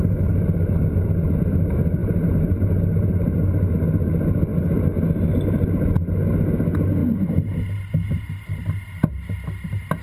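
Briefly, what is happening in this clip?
Motorcycle engine running with wind and road noise rushing over a bike-mounted camera at riding speed.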